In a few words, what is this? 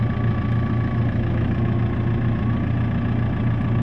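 diesel engine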